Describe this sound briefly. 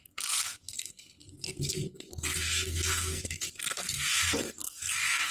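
Close-up crunching and chewing of a crispy fried egg on toast, in irregular bursts with quiet gaps between bites.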